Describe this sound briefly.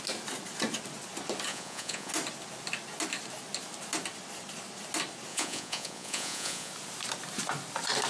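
A Carlson metal pressure-mounted pet gate being handled and fitted into a door frame: irregular clicks, taps and light rattles as its corner pressure spindles are adjusted against the frame.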